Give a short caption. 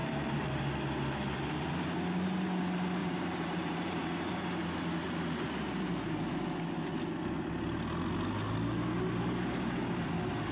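Diesel tractor engines running steadily under load as the tractors work a flooded rice paddy, one with a rotary tiller and one on cage wheels.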